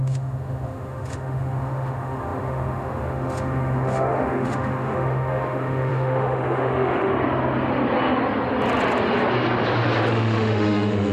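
Two twin-engine turboprop military transport aircraft flying low overhead in formation, their propellers and engines making a steady loud drone. Near the end the drone drops in pitch as the planes pass over.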